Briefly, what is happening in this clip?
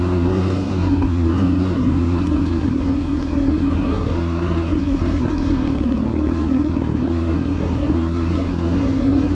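Single-cylinder four-stroke dirt bike engine running under way on a trail, its note rising and falling a little with the throttle.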